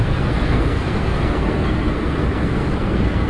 From inside the coach while it's lifted and workers assemble a new floor. The train including all passengers entered a hall where the process takes place in order to make it fit the size of Russian rails. Binaural recording (Tascam DR-07 + OKM Klassik II).
Brest, Belarus, 8 October 2015